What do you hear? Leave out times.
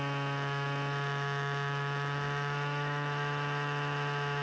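DLE 20 single-cylinder two-stroke gas engine turning an APC 16x8 propeller on an RC aerobatic plane, heard from a camera bolted under the fuselage.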